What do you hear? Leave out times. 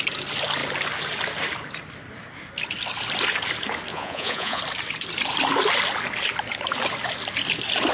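Kayak paddle strokes in calm river water: the blades dip and pull in irregular swells, with water trickling and dripping from them between strokes.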